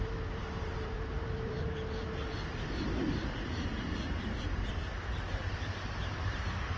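Steady low rumble and hiss of jet engines at an airport, with a faint steady whine that stops about three seconds in. Light high-pitched ticks run over it from about one and a half seconds in.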